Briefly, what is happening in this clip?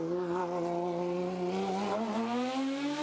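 Race car engine under hard acceleration out of a hairpin.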